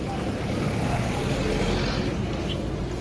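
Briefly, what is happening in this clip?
Busy street ambience: a steady low rumble of vehicle engines, with the chatter of passers-by and a few sharp clicks and knocks.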